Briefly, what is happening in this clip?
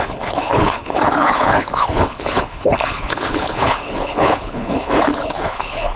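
Soft shaved ice being bitten and chewed close to the microphone: dense, crisp crunching and crackling that goes on without a break.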